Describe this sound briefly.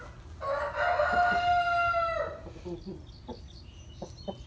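A rooster crowing: two long, drawn-out calls that fall slightly in pitch.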